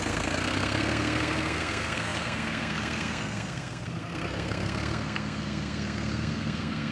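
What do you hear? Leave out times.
Diesel engines of a Bobcat backhoe loader and a Mahindra DI tractor running close by, the engine speed rising and falling as the backhoe digs and loads soil into the trolley.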